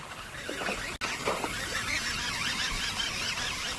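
Birds calling and chirping in quick, rising-and-falling notes over a steady low outdoor background.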